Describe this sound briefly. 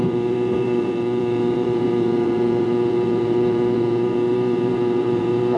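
Cabin noise of a Fokker 70 airliner in flight: the steady drone of its rear-mounted Rolls-Royce Tay turbofans, with a strong constant mid-pitched hum and a fainter high whine over the rush of airflow.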